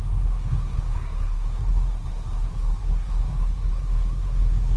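Low rumble of a car's engine and running gear heard from inside the cabin, rising and falling a little in strength as the car crawls in slow traffic.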